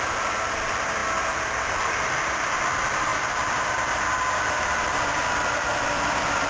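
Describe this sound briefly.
Class 66 diesel-electric locomotive approaching at the head of a coal train, its two-stroke V12 engine giving a steady rumble with a thin whine that slides slowly lower, growing a little louder as it nears.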